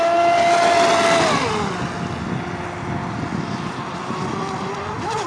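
Proboat Shockwave 26 RC speedboat's 3300kv Turnigy 540L brushless motor whining at speed over the hiss of water spray. The whine is loudest at first, drops in pitch about a second in, then holds lower and steady, with a short wobble in pitch near the end.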